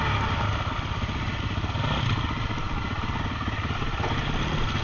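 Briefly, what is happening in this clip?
Honda CRF 450X single-cylinder four-stroke dirt bike engine running on a rough trail, its pitch rising and falling with the throttle again and again. The bike clatters over the terrain, with a few sharp knocks.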